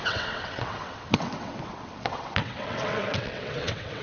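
A ball bouncing on a wooden sports hall floor: about five sharp, irregularly spaced thuds, with faint voices behind them.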